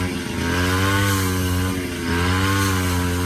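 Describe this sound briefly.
Small two-stroke engine running steadily.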